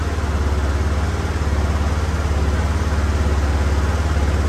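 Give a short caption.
Polaris Ranger XP 1000's twin-cylinder engine idling steadily with a low, even pulse, run to warm it up to temperature while air is bled from its cooling system.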